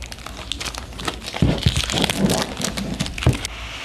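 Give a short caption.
Cardboard Apple product boxes being handled and opened by hand: seal strips tearing, packaging rustling and lids sliding, with many sharp taps and clicks in between.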